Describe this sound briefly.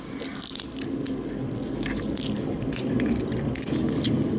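Close-up handling of small flexible polyurethane castings being pried and peeled out of a small casting mold and their thin flash torn off: a string of small clicks, crackles and scrapes.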